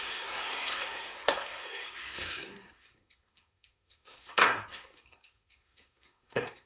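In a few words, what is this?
electric motor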